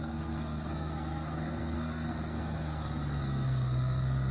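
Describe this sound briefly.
Tractor engine running steadily while plowing.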